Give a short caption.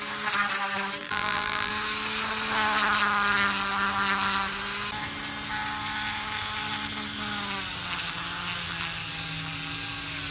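Small handheld rotary tool running at high speed with a thin, steady whine. Its pitch sags and wavers as a brush wheel, and later a felt polishing bob, is pressed against small rusty metal parts of a coil tattoo machine.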